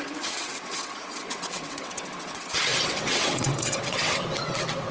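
Ratchet wrench clicking in quick, light ticks while the camshaft holder bolts on a Honda CBR250R cylinder head are backed out, then a louder clatter of metal parts being handled nearly three seconds in.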